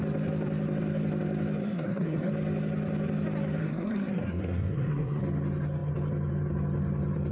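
Passenger ferry's engines droning steadily, a loud low hum with a rushing noise over it; the hum's pitch shifts abruptly about halfway through.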